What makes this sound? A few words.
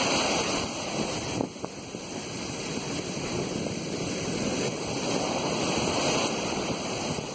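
ocean surf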